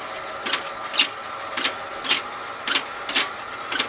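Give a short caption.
FarmDroid FD20 electric field robot driving along the crop rows.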